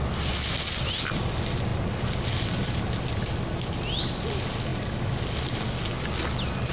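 Outdoor ambience with a steady low hum, a brief rustling scrape about half a second in, and a bird giving a few short rising chirps.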